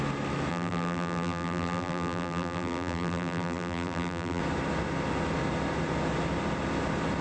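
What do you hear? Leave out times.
Single-engine light aircraft's engine and propeller running steadily in flight, a constant drone with airflow rushing over the camera's microphone.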